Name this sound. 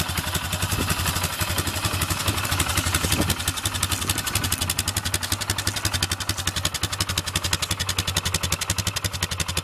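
ATV engine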